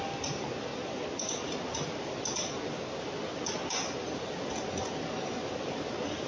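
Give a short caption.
Computer mouse clicking irregularly, about a dozen sharp clicks at uneven intervals, over a steady background hiss.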